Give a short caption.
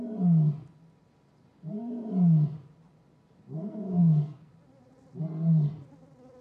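Male lion roaring.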